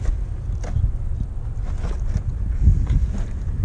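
Wind buffeting the microphone, an uneven low rumble, with a few faint ticks scattered through it.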